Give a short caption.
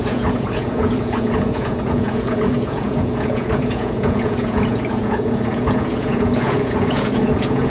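Maytag wringer washer agitating a load in soapy water: steady churning and sloshing over a low, even mechanical hum.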